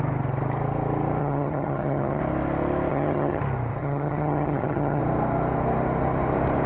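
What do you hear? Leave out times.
United US 125 motorcycle's single-cylinder four-stroke engine accelerating through the gears.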